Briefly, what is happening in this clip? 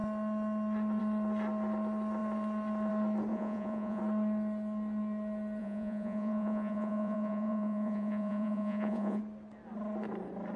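A steady held tone with several overtones.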